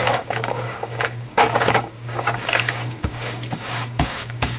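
Diamond painting canvas and its white release-paper cover rustling and crinkling as hands unroll it and smooth it flat, with a few sharper crackles, one about one and a half seconds in and one near the end.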